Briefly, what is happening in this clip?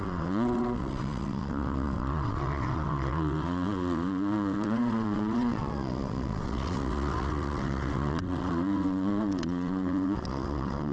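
Motocross bike engine revving hard and easing off over and over.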